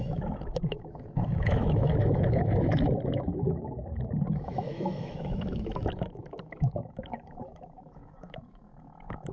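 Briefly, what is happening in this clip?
Scuba diver breathing through a regulator underwater.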